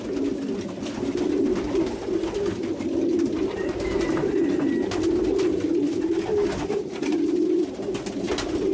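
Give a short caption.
A loft full of racing pigeons cooing together in a continuous, overlapping murmur: the courtship cooing of birds at pairing time. There are occasional wing flaps.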